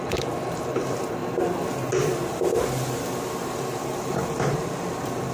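Wooden spatula stirring and scraping masala in a non-stick kadai, with a few short knocks of the spatula against the pan over a steady hiss of spices frying in oil.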